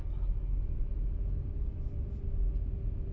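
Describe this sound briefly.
Steady low rumble of a Fiat Egea Cross 1.6 Multijet diesel car driving, engine and tyre noise heard from inside the cabin.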